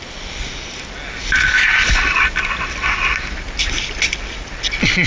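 A hooked bass splashing and thrashing in the ice hole as it is hauled up through it, starting suddenly a little over a second in, with a few sharp knocks after. Near the end a person laughs.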